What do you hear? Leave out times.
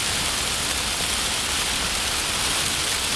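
Heavy rain pelting the windshield and roof of a moving car, heard from inside the cabin, over a steady low road rumble.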